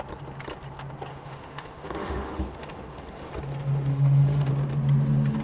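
Unexplained low droning hum of the kind reported as 'sky trumpets', with a steady low tone and a fainter one about an octave above, heard through a roof window as it is pushed open. It grows louder about three and a half seconds in, with light knocks from handling the window frame.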